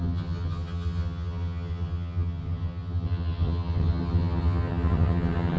全家大竹店, Dawu Township - Traffic the waves sound
Shop by the highway, Traffic sound, Sound of the waves, Bird cry, Gecko call
2 April 2018, 21:10